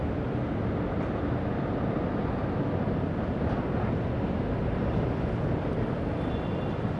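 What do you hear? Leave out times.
Steady diesel engine and road noise from a Mercedes-Benz Actros fire-brigade roll-off truck pulling out.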